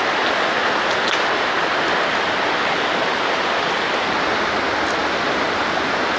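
Steady, even outdoor rushing noise, with one sharp click about a second in.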